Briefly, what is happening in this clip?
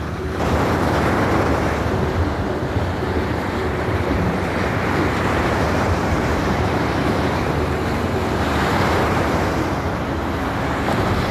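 Small waves breaking and washing up a sandy beach.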